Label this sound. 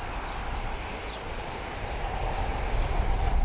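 train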